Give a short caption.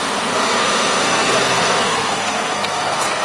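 Peterbilt 520 garbage truck with a Heil STARR automated side-loader body running as it pulls along the curb.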